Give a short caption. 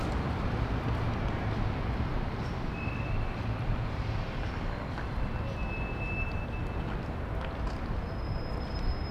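City street ambience: a steady low rumble of passing vehicles, with a few brief thin high-pitched squeals.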